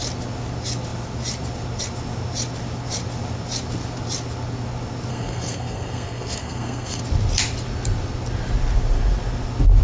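Scissors snipping through four layers of thick extra-loft batting: a steady run of crisp cuts, about two a second, thinning out after the first half. From about seven seconds in there is low rumbling handling noise, with one heavy thump near the end.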